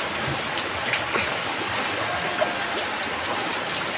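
Steady rain falling, a constant hiss dotted with scattered sharp drops striking nearby surfaces.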